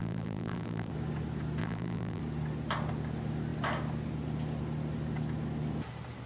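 Steady low drone of a boat's engine, cutting off abruptly near the end, with a few short sharp clicks over it.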